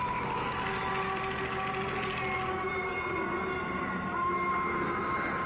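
Loud, steady din of running fairground rides: a constant low hum with several long, drawn-out whining tones that drift slightly in pitch.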